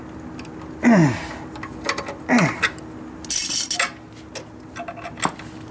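Hand work on a panhead's Linkert carburettor throttle linkage and cable: two short sounds that slide down in pitch, a brief scraping hiss past the halfway point, and a sharp click near the end, over a faint steady hum that stops partway through.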